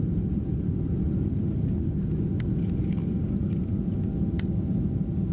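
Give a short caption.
Steady low rumble of a Boeing 777-300ER's GE90 jet engines and airflow, heard inside the cabin as the airliner climbs out after take-off.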